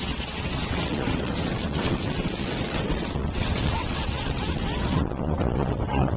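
Wind rushing over the microphone and the rumbling hiss of a snow tube sliding fast down a snow hill. The highest part of the hiss thins out about four and a half seconds in.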